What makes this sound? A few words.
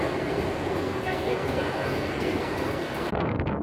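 freight train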